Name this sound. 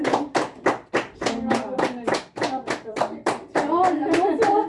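clapping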